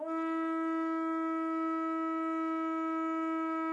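Conch shell trumpet blown: one long note that swoops up at the start and is then held steady.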